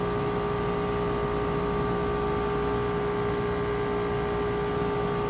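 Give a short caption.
Goodman 2-ton heat pump's compressor running steadily with the outdoor fan disconnected, a constant hum with a strong mid-pitched tone. The unit is in heating mode with no airflow over the outdoor coil, pulling the suction pressure down to imitate cold weather for a defrost test.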